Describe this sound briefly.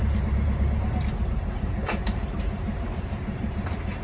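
A boat engine runs steadily with a low rumble and an even pulse.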